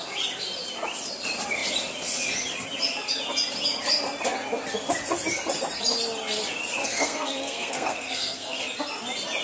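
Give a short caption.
Roosters and chickens clucking and calling.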